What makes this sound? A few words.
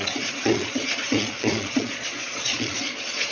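whisking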